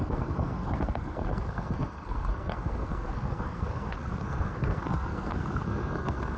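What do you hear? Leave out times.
Car travelling at speed: steady tyre rumble and wind noise.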